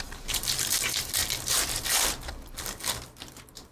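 Foil trading-card pack crinkling and tearing as it is ripped open, a run of irregular crackles with the loudest about two seconds in.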